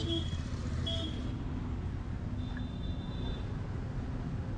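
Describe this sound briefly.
Busy street traffic: a steady low rumble with several short vehicle horn toots, and people talking in the background.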